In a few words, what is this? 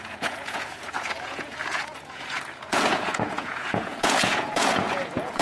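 gunfire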